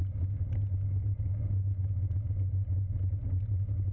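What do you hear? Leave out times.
Bicycle tyres rolling over boardwalk planks, picked up through a seat-post-mounted action camera as a loud, steady low rumble with small rattling clicks throughout.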